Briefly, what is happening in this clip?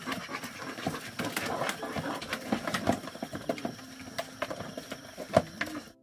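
Domestic ducks feeding from bowls of wet mash, their bills dabbling in rapid clicking pecks, with a few louder knocks of bowls and a metal basin on a bamboo slat floor.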